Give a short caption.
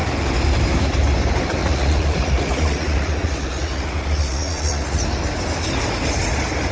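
CN freight train's autorack cars rolling past.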